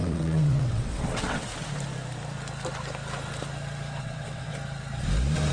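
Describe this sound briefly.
Suzuki Vitara 4x4 engine revving hard and easing off over and over as the vehicle works up a steep, muddy bank off-road. There are two quieter stretches.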